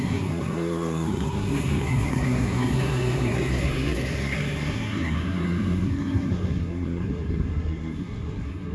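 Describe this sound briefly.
Off-road vehicle engines running close by, most likely the side-by-side UTV in the foreground, over a steady low rumble.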